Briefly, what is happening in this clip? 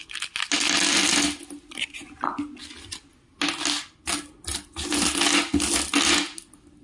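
Plastic Cadbury Gems candy packets crinkling and being torn open by hand, in several bursts of rustling. Small sugar-coated chocolate buttons click and rattle as they are tipped out and set down on a paper sheet.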